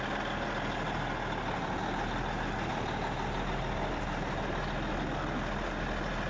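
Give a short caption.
Cummins NTA-855 six-cylinder turbo diesel of a 1994 John Deere 8970 4WD tractor idling steadily.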